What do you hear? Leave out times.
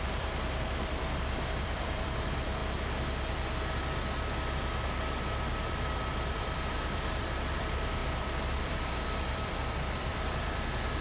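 Helicopter cabin noise in flight: a loud, steady drone of rotor and engine with a deep low rumble and a few faint steady whining tones above it.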